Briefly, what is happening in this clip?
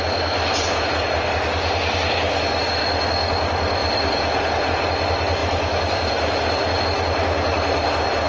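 Diesel locomotives hauling a ballast train at low speed, with a steady low engine rumble and the noise of the passing train.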